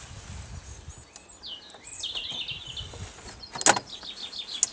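Sharp metal click about three and a half seconds in, with a smaller one a second later, as a circlip is pressed onto the idler wheel spindle of a Garrard 3000 turntable. A bird chirps in quick runs in the background.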